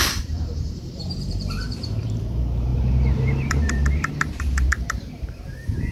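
A rapid run of short, sharp chirps, about six a second for a second and a half in the middle, with a fainter quick trill about half a second in, over a low background rumble. A brief rustle comes right at the start.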